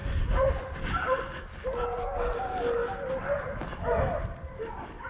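Hunting dogs baying on the trail of a wild boar: drawn-out, wavering cries that overlap one another without a break, over a low rumble.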